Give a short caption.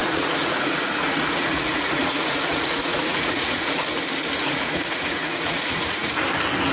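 Model train running on its track: a steady mechanical running noise peppered with rapid fine clicks of the wheels over the rails.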